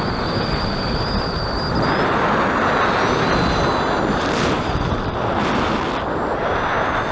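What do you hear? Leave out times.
Wind rushing over the microphone during a paraglider's descent, a steady loud roar that swells now and then. A thin high whistle wavers and glides in pitch above it for long stretches.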